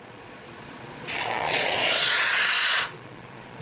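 Aerosol can of Loctite expanding foam sealant dispensing through its straw applicator. The hiss starts faint about half a second in, turns loud for about a second and a half, and cuts off sharply at about three seconds. A second burst begins just before the end.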